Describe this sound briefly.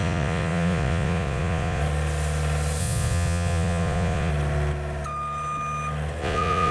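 John Deere 320 skid steer's diesel engine running steadily as the loader carries and lifts a bucket of cob corn.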